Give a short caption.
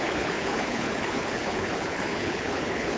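Rocky mountain stream rushing over boulders and small cascades: a steady, unbroken rush of water.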